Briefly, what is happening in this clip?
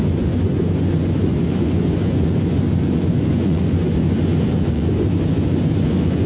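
Wind buffeting the microphone in a steady, loud low rumble, with a fainter hiss above it.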